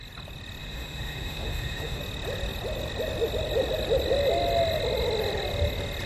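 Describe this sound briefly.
Owls hooting at night, a series of gliding calls that rise and fall, several overlapping at times. Under them runs a steady, unbroken high-pitched night chorus.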